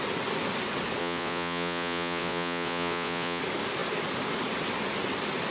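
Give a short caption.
Rocky mountain stream cascading over boulders and stones: a steady, unchanging rush of water with a bright hiss.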